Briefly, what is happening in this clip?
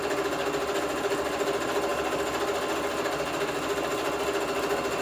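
Electric sewing machine stitching through fabric at a steady speed, its motor whine rising as it starts.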